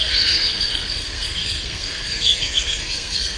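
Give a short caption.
Rural soundscape: many birds chirping busily over a steady, high insect drone like crickets, with a low rumble underneath.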